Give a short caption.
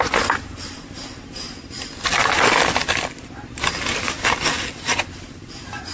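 Handfuls of loose soil dropped into a clear plastic bottle and packed down by hand, a rustling, crunching sound against the plastic. Three bursts.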